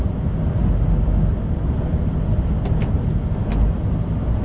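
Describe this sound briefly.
Steady low drone of a lorry's engine and tyres heard inside the cab while cruising on a motorway, with a few faint clicks.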